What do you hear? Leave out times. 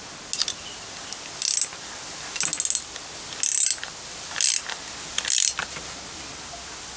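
Restored 1950s Aerite single-cylinder foot tyre pump being worked by hand. Light metal clicks and taps come first.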